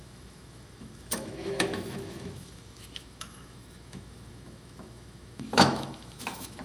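Soft metallic clinks of channel-lock pliers working the nut on a metal diaphragm plate held in a bench vise: a few light clinks about a second in and a sharper knock near the end, with quiet between.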